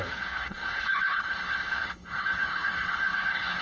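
Steady radio static from a spectrum analyzer's built-in detector speaker, tuned in zero span to a VHF channel at 152.24 MHz where the carrier has just dropped out. The hiss breaks off briefly a little after two seconds in.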